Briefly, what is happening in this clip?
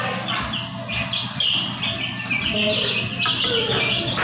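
A brood of Brahma chicks, a few days old, peeping continually: many short, high cheeps overlapping one another.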